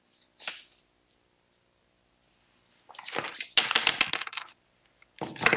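A short scraping sound under a second in, then a clatter of sharp clicks and rustling from about three seconds in, lasting nearly two seconds.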